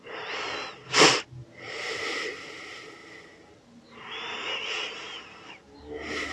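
Slow, audible breaths, about four long in-and-out breaths with short pauses between them. A single brief, sharp sound about a second in is the loudest thing heard.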